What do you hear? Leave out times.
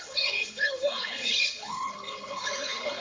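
A roomful of children and teenagers calling out and shouting over one another, many excited voices overlapping with no pause.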